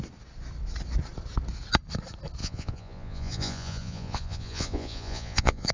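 Handling noise from a small camera being picked up, moved and turned around: scattered knocks and clicks over a low rumble, with a sharp knock about two seconds in and a quick cluster of clicks near the end.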